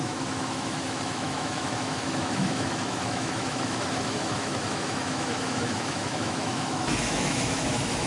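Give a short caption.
HT-1000 double-extruder stretch film making machine running: a steady mechanical hum of its motors and rollers with a few fixed tones.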